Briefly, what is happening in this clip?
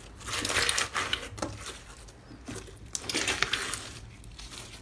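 Hands squeezing and kneading a large mass of crunchy clear 'crushed ice' slime.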